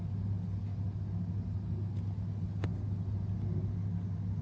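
A steady low hum with no words, and one faint click a little before three seconds in.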